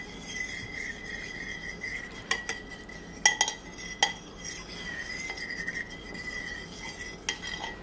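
Metal spoon stirring baking soda into hot water in a glazed ceramic bowl, scraping round the bowl and clinking against its side a few times, most sharply twice a little after the middle.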